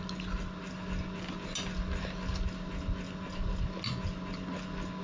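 Metal spoons clinking and scraping on ceramic plates of rice during a meal, with two sharp clinks about two seconds in and about four seconds in, over a steady low hum.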